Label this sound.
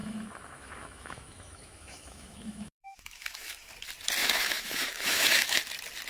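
dry leaves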